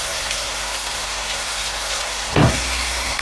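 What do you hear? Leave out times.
Steady hiss of falling water, like rain.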